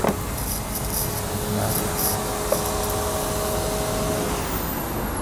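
Outdoor street background noise with a faint steady hum lasting a few seconds and a sharp click near the start.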